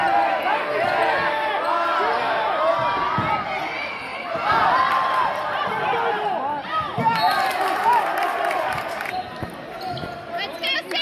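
Indoor basketball game: many sneaker squeaks on the hardwood court and the ball bouncing, over the voices of players and spectators in the gym. From about seven seconds in there is a patter of clapping.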